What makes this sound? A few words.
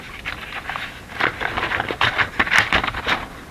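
paper bag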